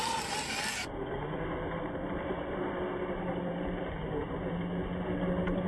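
Traxxas UDR RC truck's electric motor and drivetrain running, with a rising whine. About a second in, the sound abruptly loses its top end and turns into a low, steady drone: the run slowed down for slow-motion playback.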